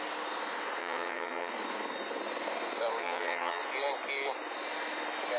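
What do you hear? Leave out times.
Steady rush of aircraft engine noise heard through a narrow-band radio channel.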